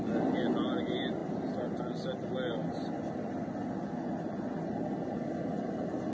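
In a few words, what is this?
forge burner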